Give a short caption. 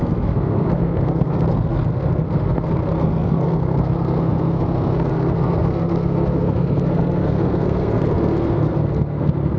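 Go-kart's small petrol engine running hard under load, heard from the driver's seat, its steady note shifting a little in pitch through the corners.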